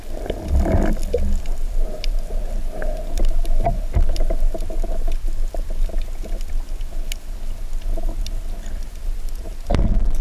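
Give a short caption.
Underwater sound picked up by a submerged camera in shallow water: a steady low rumble of moving water.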